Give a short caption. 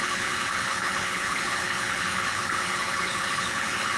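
RCA 3700F cassette deck's tape transport running: a steady mechanical whir from its motor, belts and flywheel, with a few steady hum tones underneath.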